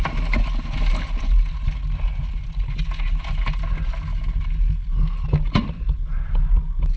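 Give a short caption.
Water noise from crab hunting in shallow seawater.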